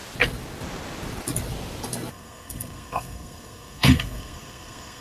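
Computer mouse clicking over near silence: one click near the start, several faint clicks through the middle, and a louder click about three and a half seconds in.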